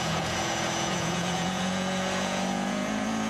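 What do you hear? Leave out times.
2-litre Ford Duratec four-cylinder engine of an MK Seven-style sports car driven hard on track, heard from the open cockpit. The revs climb and fall over and over as it pulls, brakes and turns through corners, with several sudden drops in pitch at quick shifts of its Quaife sequential gearbox.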